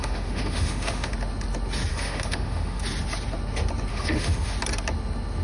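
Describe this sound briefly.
A 10 mm wrench working the nut on a car battery's negative terminal, with irregular light metallic clicks and ticks as the wrench is refitted and turned a bit at a time.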